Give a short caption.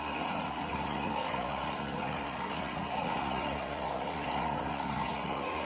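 Speedboat engine running steadily at high speed, with the rush of water from the wake.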